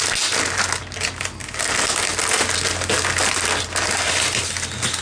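Clear plastic packaging crinkling in irregular bursts as hands handle a sheet of alphabet stickers and slide it out of its plastic sleeve.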